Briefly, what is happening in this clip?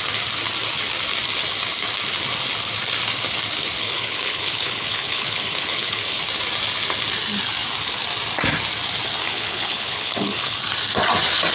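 Chopped tomatoes and onions sizzling in a nonstick frying pan.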